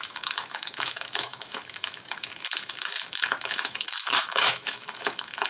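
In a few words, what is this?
plastic wrapper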